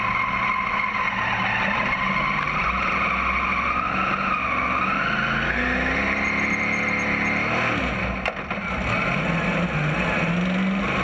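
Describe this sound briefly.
V8 engine of a dirt crate modified race car heard from inside the cockpit.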